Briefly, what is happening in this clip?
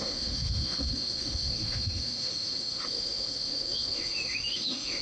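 Steady, high-pitched drone of insects shrilling.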